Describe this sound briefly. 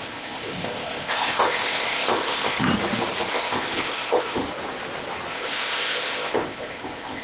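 Restaurant kitchen at work: a steady sizzling hiss of cooking, with sharp clinks and knocks of metal bowls and utensils.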